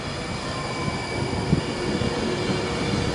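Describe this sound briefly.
Virgin Trains Class 390 Pendolino electric train running past along the platform.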